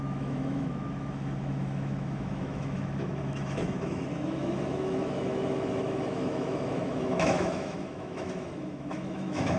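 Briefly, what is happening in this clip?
Front-loader garbage truck's engine revving to drive its hydraulics while the forks lift a dumpster over the cab and tip it into the hopper; the whine rises and falls several times.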